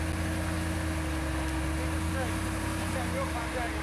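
Jeep Wrangler engine running at low revs under load as it crawls up a rock ledge, a steady low rumble that eases off shortly before the end. Faint voices in the background.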